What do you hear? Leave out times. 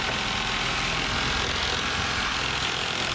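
A corded electric cutter running steadily under load as it cuts into the steel main-chain sprocket on the conveyor's head shaft.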